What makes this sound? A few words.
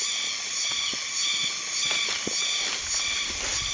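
insects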